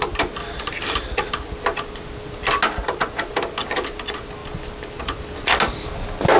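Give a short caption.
Scattered small metallic clicks and taps of a quarter-inch nut driver tightening nuts on threaded studs.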